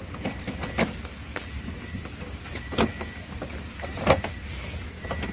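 Plastic inner door trim panel of a Toyota Corolla being pressed back into place by hand. It gives several sharp plastic knocks and clicks, the loudest about four seconds in, over a steady low hum.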